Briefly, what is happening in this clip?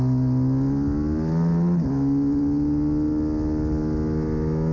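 Single-cylinder four-stroke engine of a 140 cc pit bike, heard from on board at racing speed: the engine note climbs hard under acceleration, drops sharply at each gear change and sinks as the bike slows for corners, over and over.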